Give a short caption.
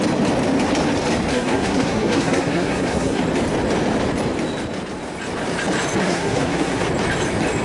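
Steam-hauled passenger train running along the line, heard from an open coach window close behind the locomotive: a steady rumble and clatter of wheels on the rails.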